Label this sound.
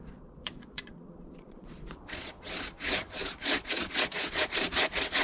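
hand saw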